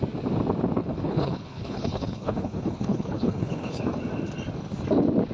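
Wind buffeting the microphone of a moving vehicle, with rumbling road and engine noise beneath, loud and constantly fluctuating.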